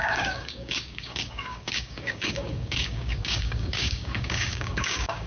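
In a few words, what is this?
rooster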